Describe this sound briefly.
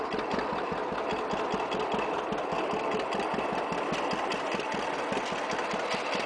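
John Deere 60 tractor's two-cylinder engine idling steadily, a fast, even run of firing pulses with no change in speed.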